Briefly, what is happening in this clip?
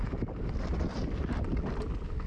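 Wind buffeting the microphone over mountain-bike tyres rolling fast on a dirt trail, with frequent small knocks and clicks from the bike going over bumps.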